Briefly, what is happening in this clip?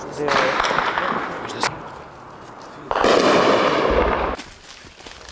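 Wartime weapons fire at night.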